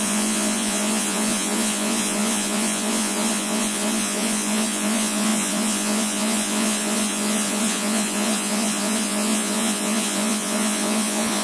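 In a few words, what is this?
mixer grinder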